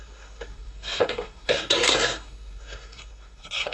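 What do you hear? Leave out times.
Cat pawing a stainless steel food bowl on a wooden floor: the bowl clatters and scrapes in about eight short bursts, some with sharp clinks.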